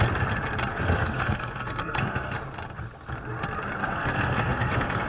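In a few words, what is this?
RC car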